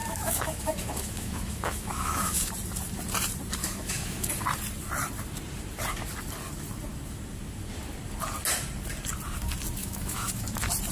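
American Bully dog panting heavily in short, irregular breaths. It is out of breath after only a short walk: the overweight dog's stamina is poor.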